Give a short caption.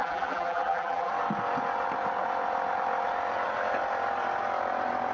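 Homemade smoke machine running with a steady hum, pushing smoke through a hose into the engine's intake for a vacuum-leak test.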